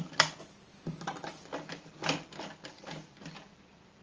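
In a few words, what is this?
sewing machine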